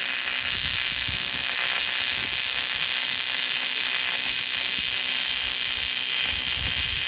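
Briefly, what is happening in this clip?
AC TIG welding arc on aluminium, buzzing.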